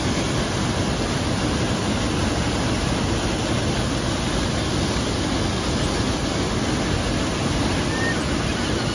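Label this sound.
waterfall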